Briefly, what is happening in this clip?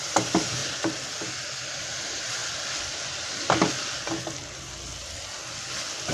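Shredded cabbage and carrots frying in a metal pot, a faint steady sizzle.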